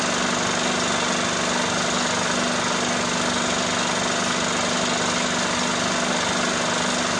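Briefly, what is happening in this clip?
Cine film projector running, a steady mechanical hum that holds the same pitch throughout.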